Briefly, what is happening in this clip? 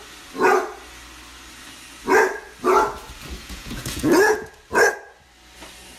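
Basset hound puppy barking over and over, short sharp barks in runs of two to four with pauses between.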